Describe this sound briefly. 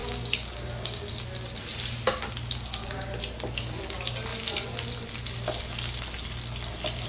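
Hot oil sizzling softly in a frying pan as fried rohu fish steaks are lifted out, with a metal spoon and knife clicking and scraping against the pan.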